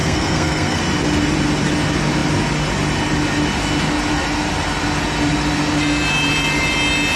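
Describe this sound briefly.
Steady running noise inside the passenger saloon of an EN57AKM electric multiple unit, with a low hum throughout.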